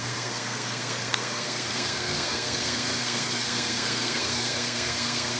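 Potatoes deep-frying in a pot of hot oil: a steady sizzle, over a steady low hum.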